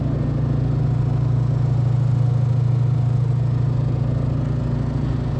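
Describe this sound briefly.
Vending machines running with a steady low mechanical hum, typical of a refrigerated machine's compressor and fans.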